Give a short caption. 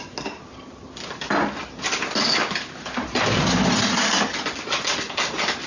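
Kitchen utensils being handled around a stainless steel mixing bowl on a countertop: a few separate sharp clinks and knocks.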